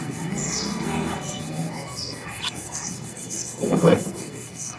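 Rubbing and handling of a steel hammer head being fitted on its wooden handle, with a short clunk about three and a half seconds in. Small birds chirp in the background.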